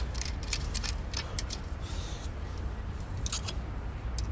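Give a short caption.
Steady low background rumble, with a run of small, sharp crackling clicks through the first two-thirds.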